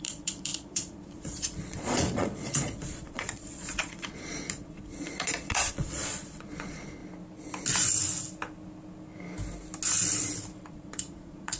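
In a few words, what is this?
RC car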